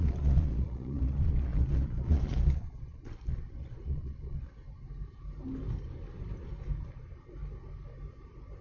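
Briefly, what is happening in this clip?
Road and engine noise heard from inside a moving car: a low rumble that swells and eases as the car drives on.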